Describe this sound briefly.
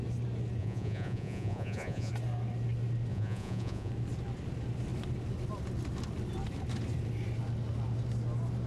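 A steady low motor hum, unbroken and even in level, with faint scattered sounds over it.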